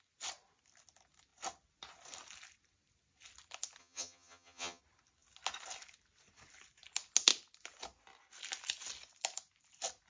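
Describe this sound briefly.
Slime being squeezed, stretched and folded by hand, crackling and popping as air pockets burst.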